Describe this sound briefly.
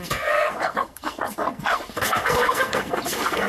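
Many laying hens crowded in wire cages clucking and squawking, with knocks of the wire cage as it is set on a dial scale.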